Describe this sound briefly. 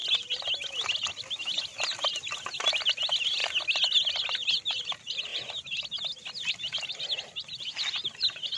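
A flock of baby chickens peeping, many high, short calls overlapping without a break.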